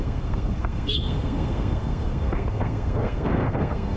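Riding a Yamaha R15 V4 at speed: wind buffeting the helmet-mounted camera's microphone over the bike's 155 cc single-cylinder engine and tyre noise. A brief high chirp sounds about a second in.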